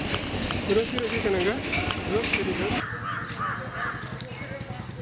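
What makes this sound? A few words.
crow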